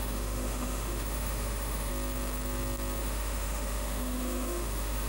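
Steady electrical mains hum with a faint hiss underneath, unchanging throughout; no splashes or knocks stand out.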